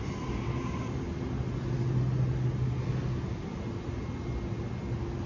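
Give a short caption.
Sydney Trains Waratah B-set double-deck electric train rolling slowly along the platform.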